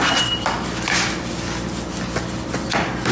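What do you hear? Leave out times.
Dough being rolled out with a wooden rolling pin on a floured cutting board: a few light, irregular knocks and clicks of the pin against the board.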